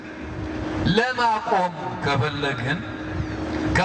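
A man preaching a sermon; the speech starts about a second in, after a short pause, with a steady low hum beneath it.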